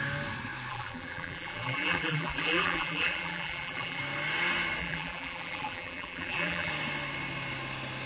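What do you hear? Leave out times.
Supercharged Arctic Cat 800 two-stroke snowmobile engine under throttle in deep snow, its revs rising and falling again and again.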